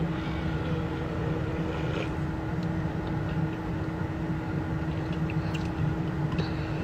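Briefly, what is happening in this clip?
Steady low hum inside a car cabin with a constant tone running through it, as of the car's engine or fan running, with a few faint clicks.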